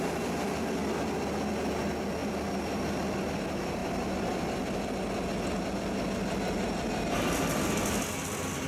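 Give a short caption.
Union Pacific diesel locomotives rolling past at close range, engines running with a steady rumble.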